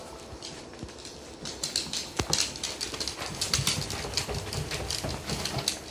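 A Shih Tzu's claws clicking on a wooden floor as it walks, a quick, irregular run of light clicks from about one and a half seconds in.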